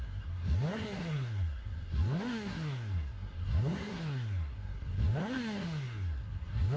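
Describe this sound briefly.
Kawasaki Ninja ZX-10R's inline-four on its stock exhaust, revved from idle to around 6,000–7,000 rpm and let fall back, over and over.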